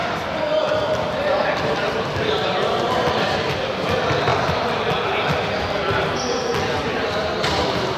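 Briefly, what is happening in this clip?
Small juggling balls bouncing sharply off a sports-hall floor and being caught.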